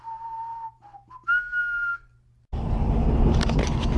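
A person whistling a few held notes, the last one higher. About two and a half seconds in, this cuts abruptly to the steady rumble of a pickup truck driving, heard from inside the cab.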